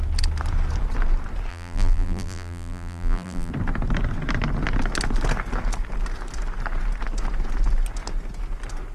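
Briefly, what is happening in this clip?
Mountain bike riding fast down a loose stony trail: tyres crunching over gravel, with frequent sharp rattles and knocks from the bike, and wind rumbling on the microphone.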